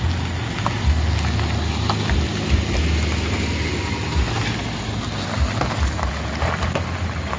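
A small MPV passing close at low speed on a loose gravel road: its engine runs low and even while the tyres crunch over the stones, giving scattered small clicks and pops over a steady rumble.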